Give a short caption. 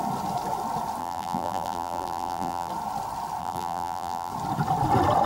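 Underwater scuba breathing.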